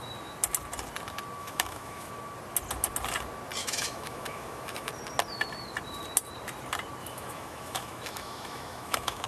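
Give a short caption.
A Steller's jay picking through a steel bowl of peanuts in the shell: sharp clicks and knocks as shells and beak strike the bowl and each other, with a few wing flaps.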